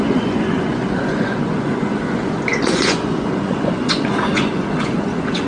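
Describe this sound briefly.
A person eating rice and soup with spoons: quiet chewing with a scatter of short, light clicks.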